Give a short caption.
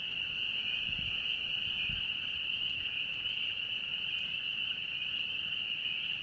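Spring peepers calling in a dense chorus at a breeding pool, their many high peeps blending into one continuous high-pitched ringing.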